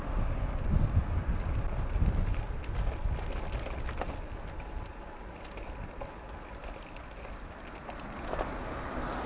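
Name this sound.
wind noise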